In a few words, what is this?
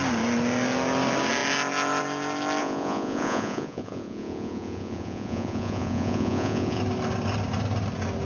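car engine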